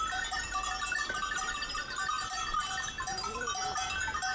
Flumet, France - Goats and bells
Powerful white noise of the Arrondine river, walking with the friendly goats and their bells.
8 June 2017